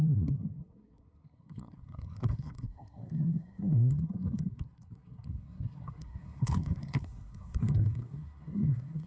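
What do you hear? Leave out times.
Water heard through a camera held under the surface of a swimming pool.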